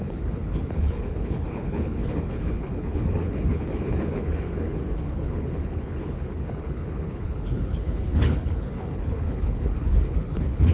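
Steady low rumble of an R46 subway car running along the track, heard from inside the car, with two sharper knocks near the end.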